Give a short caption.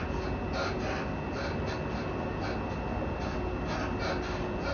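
Interior running noise of a moving electric multiple-unit train.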